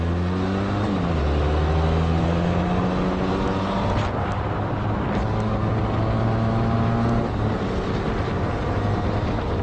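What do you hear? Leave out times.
Benelli TRK 502's parallel-twin engine through its stock exhaust, heard from the rider's seat.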